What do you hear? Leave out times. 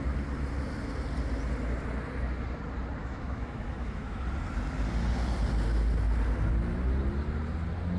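Cars running past on a road.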